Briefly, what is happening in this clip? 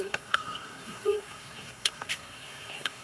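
Chickens clucking.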